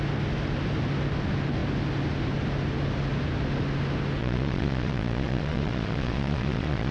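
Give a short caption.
Vehicle driving on a highway: a steady engine drone under heavy road and wind noise.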